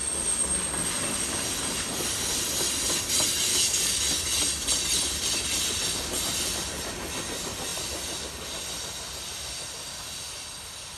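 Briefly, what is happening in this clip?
Freight cars of a passing manifest train, covered hoppers and tank cars, rolling by close at hand: a steady rumble of steel wheels on rail with clacking over the joints.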